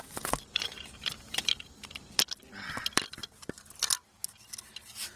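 Irregular clicks and light rattles of rubber spark plug wire boots and a plastic distributor cap being handled, as a plug wire is pulled off and pushed onto a new distributor cap.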